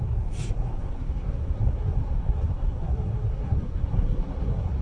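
A car driving, with a steady low rumble of engine and road noise. There is a brief hiss about half a second in.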